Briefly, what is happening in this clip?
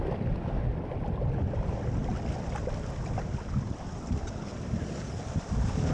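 Water rushing and splashing around inner tubes sliding down a water slide, with wind buffeting the camera microphone.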